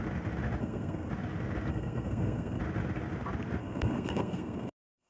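Steady hum and rush of a running Lennox furnace's air handler, with two sharp clicks about three and a half seconds in; the sound cuts off suddenly about a second later.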